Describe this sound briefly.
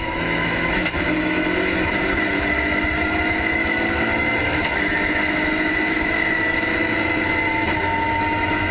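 Racing car engine heard from inside the cockpit at full throttle, pulling up through the gears from third to sixth: the pitch climbs steadily and drops back briefly at each upshift.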